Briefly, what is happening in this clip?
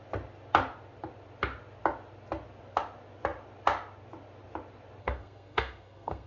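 Kitchen knife chopping imitation crab sticks on a wooden cutting board.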